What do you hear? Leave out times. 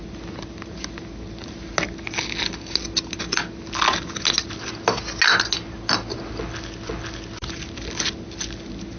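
Plastic slime containers being opened and glossy slime pulled and squeezed out by hand.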